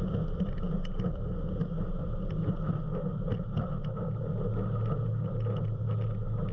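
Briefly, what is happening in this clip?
Eliminator 31 XO Speedster performance powerboat running flat out with a steady engine drone and rushing wind and water.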